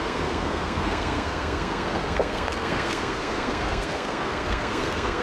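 Shallow creek riffle rushing steadily over rocks, with one small tap about two seconds in.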